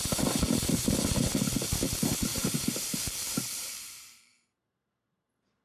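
Spool-gun MIG welding arc on thick aluminum from a Hobart IronMan 230: a steady hiss with a crackle. The thick metal has warmed up over earlier passes, so the arc is starting to settle down and run smooth. The arc fades out about four seconds in.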